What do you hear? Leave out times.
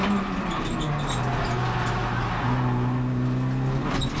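Renault Clio Sport 182's 2.0-litre four-cylinder engine heard from inside the race car's cabin at racing speed: held high.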